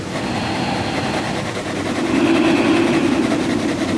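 Derwent Inktense pencil shading on colouring-book paper: a faint, steady, fine scratching as the lead is stroked lightly back and forth. A soft low rumble swells for about a second past the middle.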